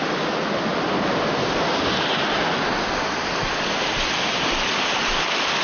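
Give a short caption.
Small waves washing in over a shallow sandy shoreline, with wind buffeting the microphone in a low rumble that comes and goes.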